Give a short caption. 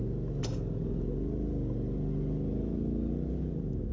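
Polaris RZR side-by-side's engine running at low throttle, heard from inside the cab, its pitch drifting gently up and down with the throttle.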